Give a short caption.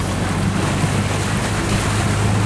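A motorboat engine running steadily, a low hum that slowly gets a little louder, with wind and water rushing past.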